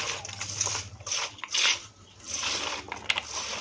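A hand tossing and rubbing salted raw banana-stem and potato sticks in a stainless steel colander: a wet, irregular rustling and crunching of the pieces, with a short sharp click about three seconds in.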